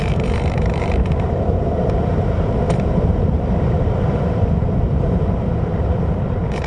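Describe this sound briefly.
Wind rushing over the onboard camera of a gliding Hobbyking Cloud Surfer RC foam plane, its motor stopped.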